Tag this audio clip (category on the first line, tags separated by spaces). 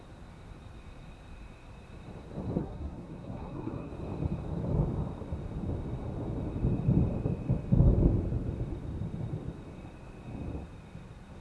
Soundscapes > Nature
field-recording nature night soundscape TascamDR01